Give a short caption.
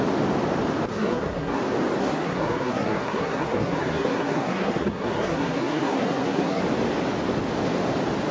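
Steady rushing of surf breaking on a beach, with wind on the microphone.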